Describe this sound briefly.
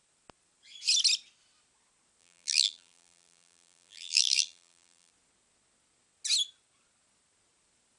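Peach-faced lovebird giving its flock call.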